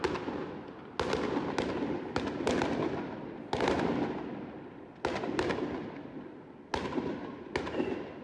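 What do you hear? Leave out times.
Aerial fireworks going off in a rapid string.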